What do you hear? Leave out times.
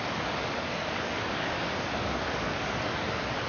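Steady rushing of river water flowing.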